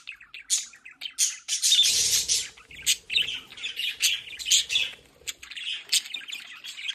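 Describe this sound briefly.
A small flock of budgerigars chattering, chirping and warbling continuously, with the odd sharper squawk. A few short low thumps break in, the strongest late on.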